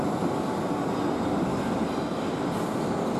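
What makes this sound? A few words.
hydraulic breaker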